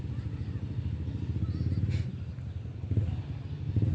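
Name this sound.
kitten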